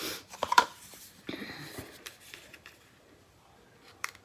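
Handling of a small boxed eyeshadow palette: a few sharp clicks and brief rustling of the packaging in the first two seconds, then quiet with a single click near the end.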